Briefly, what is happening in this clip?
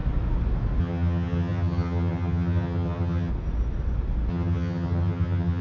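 Steady city street traffic noise: a constant low rumble of passing vehicles with no single event standing out.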